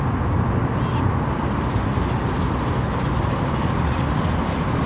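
A 15-inch gauge miniature railway train running, a steady rumbling noise, with a brief faint high-pitched squeak about a second in.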